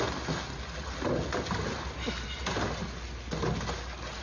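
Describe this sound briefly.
Polar bear thrashing about in its pool.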